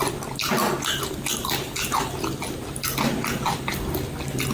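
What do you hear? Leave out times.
Close-miked chewing of pani puri: the crisp, hollow puri shells crunching with irregular clicks and crackles.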